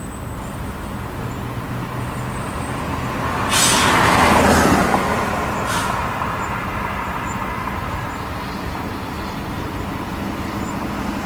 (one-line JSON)
{"title": "University, Windsor, ON, Canada - Under Ambassador Bridge", "date": "2015-10-24 04:15:00", "description": "Transport sounds from underneath Windsor's Ambassador Bridge.", "latitude": "42.31", "longitude": "-83.07", "altitude": "182", "timezone": "America/Detroit"}